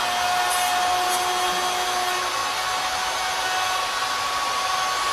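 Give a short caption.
Plunge router on a CNC ornamental wood mill running under program control, its bit cutting into square wooden leg stock: a steady high motor whine over cutting noise.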